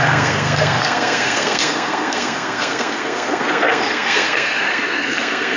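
Handheld butane gas torch burning with a faint steady hiss, with a few soft taps from the plastic pipe and fitting being handled and pushed together. A low hum underneath stops about half a second in.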